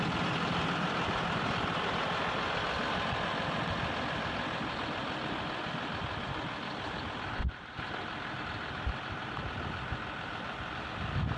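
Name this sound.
tractor engine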